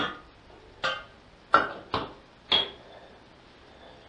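A stainless steel pot and its glass lid being set down and handled on a granite countertop: about six sharp clanks and knocks over three seconds, the last with a brief metallic ring.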